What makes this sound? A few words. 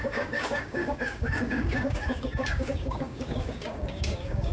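chicken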